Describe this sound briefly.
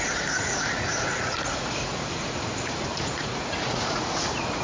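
A fishing reel being cranked.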